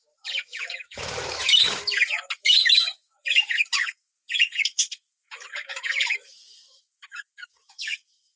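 Budgerigars chirping and chattering in quick bursts of high chirps, thinning out to a few calls near the end. A brief rustling noise comes about a second in.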